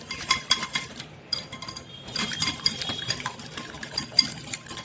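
Metal wire whisk beating eggs in a glass tumbler, its wires clinking against the glass in a rapid run of clicks, pausing briefly about a second in.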